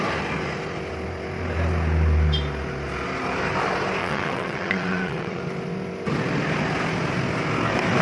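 Low engine-like rumble swelling and fading about one and a half seconds in, over a steady background hum.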